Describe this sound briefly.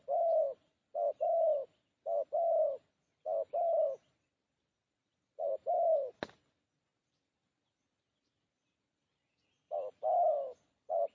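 Spotted doves cooing.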